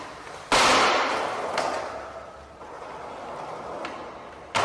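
Skateboard hitting concrete twice, about four seconds apart: each time a loud, sharp clack followed by a fading rolling noise from the wheels, with a smaller click between them.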